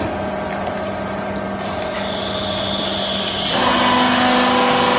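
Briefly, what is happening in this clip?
Steady hum of machinery, likely the baler's hydraulic power unit running, with a few light clicks and knocks as cord is tied around a compressed cardboard bale by hand.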